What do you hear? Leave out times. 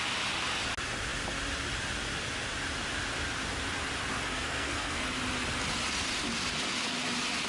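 W7/E7 Shinkansen model train running on layout track: a steady whirring hiss from its motor and wheels on the rails.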